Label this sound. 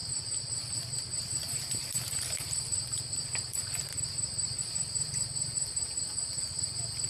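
insects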